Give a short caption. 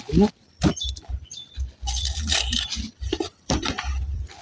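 Hand hoe scraping and chopping loose soil back into a planting hole around a banana sucker, as irregular knocks and scrapes.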